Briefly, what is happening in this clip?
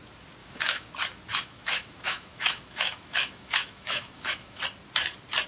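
Wooden pepper mill grinding black pepper.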